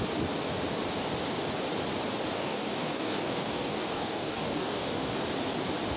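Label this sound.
river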